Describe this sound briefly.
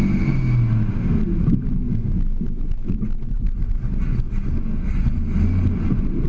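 Toyota FJ40 Land Cruiser's engine working under load while rock crawling up a ledge.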